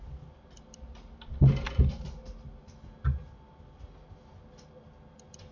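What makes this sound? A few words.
computer keyboard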